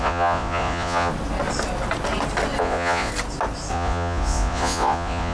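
Irregular light clicks and taps of a screwdriver and hands working on the stand mount of a Dell all-in-one PC while it is being removed.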